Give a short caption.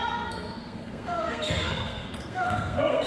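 Overlapping voices of players and spectators talking and calling out in a large, echoing gym, with basketballs bouncing on the hardwood court.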